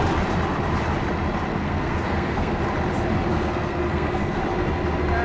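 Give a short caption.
Cabin noise inside a Scania L113CRL bus on the move: its diesel engine running under road noise, with the body rattling and a few sharp knocks.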